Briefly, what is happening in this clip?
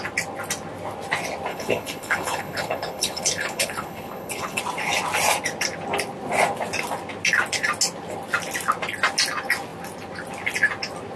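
Close-miked eating of chicken feet rabokki: wet chewing, lip-smacking and short slurps as the spicy chicken feet, rice cakes and noodles are eaten. The mouth sounds come in dense runs of small clicks.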